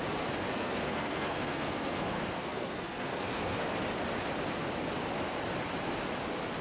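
Water rushing steadily through the open crest gates of the Krishnaraja Sagar (KRS) dam: surplus water is being spilled from the nearly full reservoir as a continuous churning flow of white water.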